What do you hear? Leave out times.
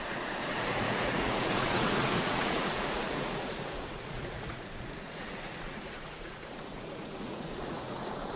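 Gentle sea waves breaking over low rocks and washing up a sandy beach, in three slow surges that swell and ebb.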